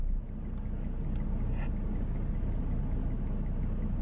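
Steady low rumble of a semi-truck's diesel engine heard from inside the cab, idling in stopped traffic, with a brief break at the very start.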